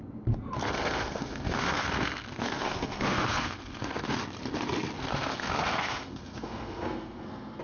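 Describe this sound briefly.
Plastic wrapping crinkling and tearing as a sealed box of trading-card packs is unwrapped and opened, with foil packs rustling and cardboard knocking. The crinkling comes in bursts.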